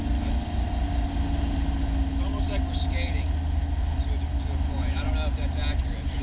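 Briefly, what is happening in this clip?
Inside the cabin of a 1979 Ford Fairmont with a small-block Ford V8, the engine is running steadily under way with road noise.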